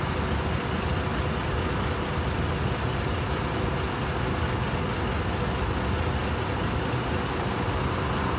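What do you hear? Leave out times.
Steady freeway traffic noise.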